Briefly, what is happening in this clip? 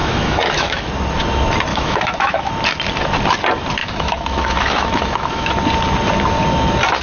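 Footsteps crunching and clattering over loose rubble and broken slabs, in irregular cracks and scrapes. A thin steady tone runs underneath through much of the latter part.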